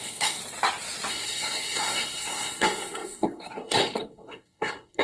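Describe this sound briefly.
Roasted semolina hitting boiling water and ghee in a kadhai, hissing and bubbling, with a few sharp knocks against the pan.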